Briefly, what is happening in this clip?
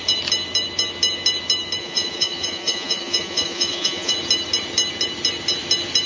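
A CSX freight diesel locomotive sounds its multi-note air horn as it approaches.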